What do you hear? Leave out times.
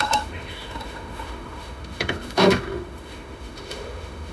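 Eating utensils clinking against dishes.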